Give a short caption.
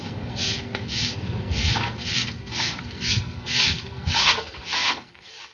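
Soft grass broom sweeping concrete into a plastic dustpan.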